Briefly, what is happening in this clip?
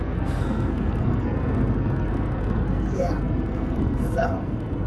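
Steady road and engine noise inside a moving car's cabin at highway speed.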